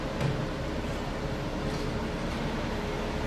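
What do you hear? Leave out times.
A diesel engine running steadily, with a few short knocks and clanks over it.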